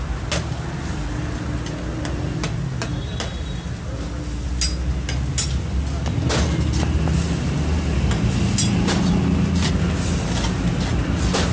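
Metal spatula and utensil knocking and scraping against a steel karahi as chicken in gravy is stirred, with irregular sharp clinks. A steady low rumble runs underneath.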